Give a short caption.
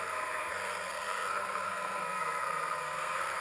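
Multirotor drone's electric motors and propellers running steadily, heard loud and close from the aircraft itself.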